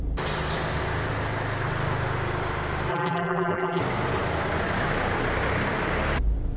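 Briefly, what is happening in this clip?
Car driving through an underground car park.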